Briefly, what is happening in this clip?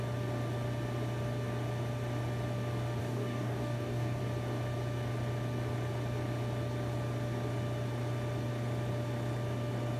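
GE gas dryer running with a steady, even hum.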